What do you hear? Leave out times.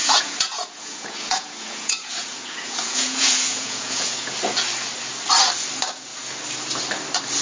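Rice noodles stir-frying in a wok: steady sizzling, with a metal spatula scraping and clinking sharply and irregularly against the wok as the noodles are turned and separated.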